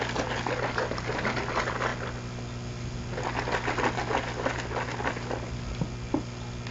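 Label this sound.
spray bottle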